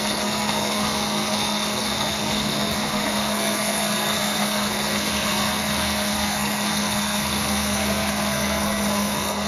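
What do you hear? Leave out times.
Sawmill band saw running steadily as it rips a long teak log lengthwise.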